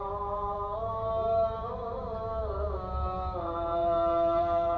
Evening adhan. Idris Khazhi Mosque in Makhachkala. Recorder: Tascam DR-40.